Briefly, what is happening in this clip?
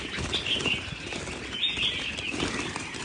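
Caged red-whiskered bulbuls fluttering and flapping their wings in panic against the wire mesh as a hand grabs among them, with short high chirps now and then.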